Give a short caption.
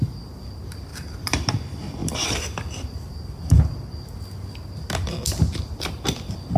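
Metal parts clicking and knocking as the steering arm of a Cessna 150 nose gear oleo strut is fitted by hand over the strut barrel: scattered light clicks with a few sharper knocks.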